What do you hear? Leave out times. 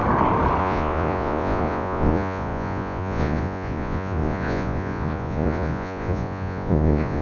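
Wind rushing over an action camera's microphone while riding a bicycle.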